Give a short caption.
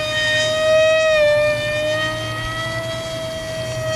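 Motor and propeller of a radio-controlled flying-wing model plane in flight.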